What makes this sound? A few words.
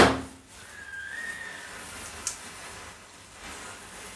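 firecracker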